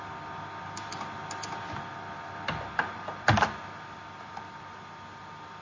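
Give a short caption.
Computer mouse and keyboard clicks.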